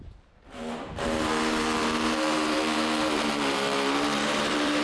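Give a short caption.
Door-fitting work with hand and power tools. First come irregular knocking and scraping on the wooden door frame.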